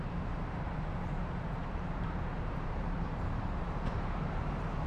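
Steady low rumble of city traffic, with no single sound standing out.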